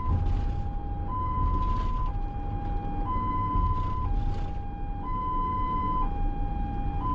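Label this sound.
ambulance siren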